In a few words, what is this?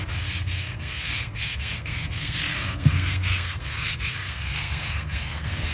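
sanding sponge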